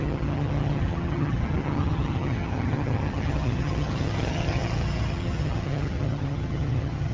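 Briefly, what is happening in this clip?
City road traffic.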